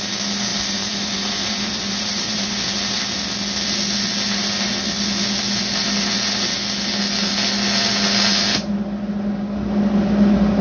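MIG welder arc sizzling and crackling steadily for about nine seconds, then cutting off suddenly as the trigger is released. A steady machine hum continues underneath and gets a little louder near the end.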